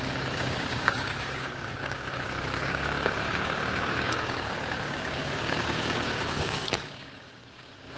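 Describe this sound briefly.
Isuzu Trooper 4x4's engine idling with a steady hum.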